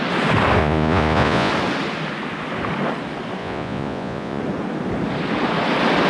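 Sea surf breaking on the shore: a wash of waves rises suddenly about half a second in and fades, and another swells up near the end.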